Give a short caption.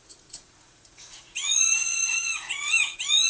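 Two Maltese dogs play-fighting.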